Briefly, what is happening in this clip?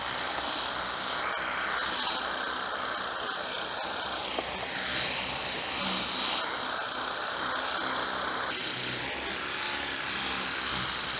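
Draper D20 cordless portable pressure washer running: its battery-powered pump gives a steady high whine. A thin jet of water hisses against a car's bodywork, and the hiss shifts as the jet moves.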